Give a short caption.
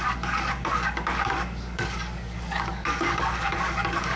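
Metal spoon stirring a thick tapioca-starch slime mixture in a stainless steel bowl, scraping and clinking against the bowl in quick, irregular strokes.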